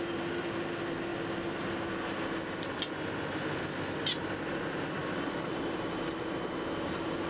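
Tour bus running along the road, heard from inside the cabin: a steady engine and road drone with a constant hum. A couple of brief high squeaks sound about two and a half seconds in and again a second or so later.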